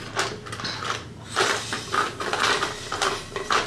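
A person sipping a drink through a straw, the sucking and swallowing coming in irregular noisy bursts, the sharpest about one and a half seconds in.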